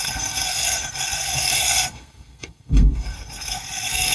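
Platter stack of an opened Seagate ST-225 MFM hard drive turned by hand, giving a faint steady hiss with several high ringing tones, in two stretches with a pause between. A dull knock falls about two and a half seconds in.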